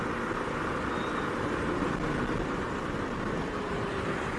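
Steady wind rush over the microphone mixed with the motorcycle's engine and tyre noise while riding at a constant speed of about 50 km/h.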